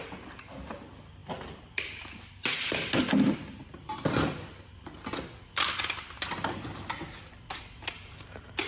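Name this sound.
power tool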